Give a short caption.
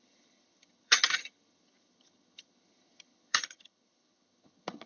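Gunshots in an indoor shooting range.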